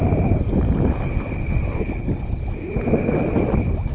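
Kayak paddling: the paddle splashes through the water and water swishes along the hull, swelling and fading with the strokes, with some wind on the microphone.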